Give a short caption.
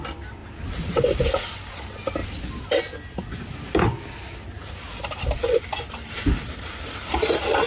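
Stainless steel pots and bowls clinking and knocking as they are handled and stacked, a dozen or so scattered strikes.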